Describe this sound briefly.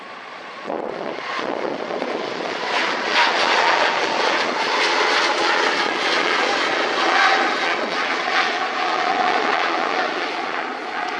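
Boeing 777-300ER's GE90 turbofan engines at takeoff thrust as the airliner climbs out.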